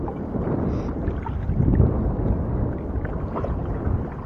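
Wind buffeting the microphone: a steady low rumble that swells briefly about one and a half seconds in.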